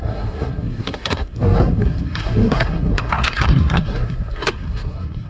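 Trekking pole tips clicking sharply on rock, together with boots crunching over loose scree, in irregular strikes a little over one a second. Under them, a heavy low rumble of wind on the microphone.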